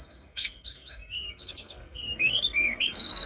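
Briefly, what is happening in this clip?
Caged blue flycatcher (tledekan gunung) singing non-stop: a long, varied run of fast high whistles, trills and chirps with hardly a pause.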